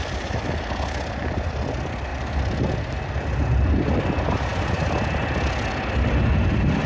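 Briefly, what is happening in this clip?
Boeing 737 jet airliner taking off.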